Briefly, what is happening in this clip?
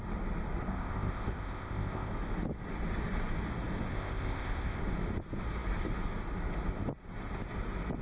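Steady road and engine noise of a car driving along, mixed with wind blowing across the microphone.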